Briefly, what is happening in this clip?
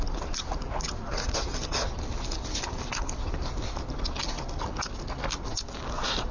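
Close-miked eating sounds: chewing and biting soft glazed meat and a fried meat-filled bun.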